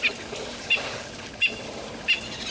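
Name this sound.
bird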